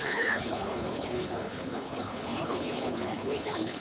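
Murmur of many people's voices, with one loud crow caw just after the start.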